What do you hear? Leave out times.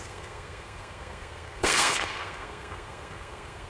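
Ruger Charger .22LR semi-automatic pistol firing single shots, each a sharp crack with a short echo trailing off. About twenty shots.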